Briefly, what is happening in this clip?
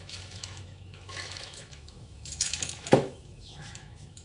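Metal garage door opener hardware being handled and set down on a plywood board: a few light clinks and knocks.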